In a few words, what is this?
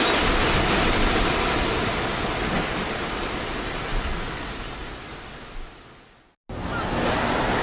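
ocean surf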